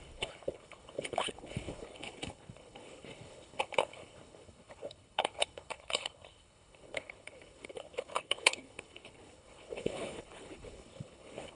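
Handling noise from a shooter settling in behind a bipod-mounted rifle: scattered clicks, knocks and rustling of gear, the sharpest knock about eight and a half seconds in.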